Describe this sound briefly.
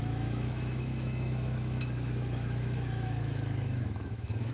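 ATV engine running steadily under way, with its note dipping briefly a few times as the throttle eases and picks up again.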